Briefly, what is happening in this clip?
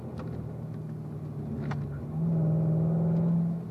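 Corvette V8 running at low revs in fourth gear, around 2,500–3,000 rpm, through a slow corner.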